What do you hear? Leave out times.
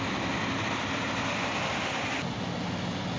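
Heavy military vehicle engines running with a steady low hum.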